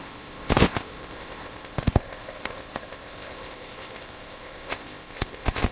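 Steady radio hiss with sharp crackles and pops about half a second in, around one and a half seconds in and near the end: static on an analog FPV video link as the signal breaks up.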